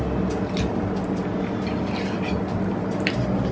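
Steady low mechanical hum with a few faint, light clicks scattered through it.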